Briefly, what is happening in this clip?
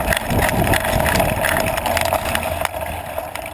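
Mountain bike riding fast down a rough dirt singletrack, heard through the bike-mounted camera's microphone: a rumble of wind on the microphone with constant rattling, clicks and knocks from the bike over the bumpy trail.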